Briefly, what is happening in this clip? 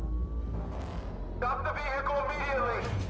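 Car engine running under a deep steady rumble.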